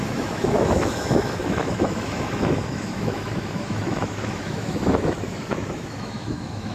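A moving vehicle's road and engine noise heard from on board, with wind buffeting the microphone in irregular gusts.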